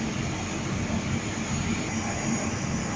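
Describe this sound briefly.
A boat's engine droning steadily, heard from on board, with rushing water and wind.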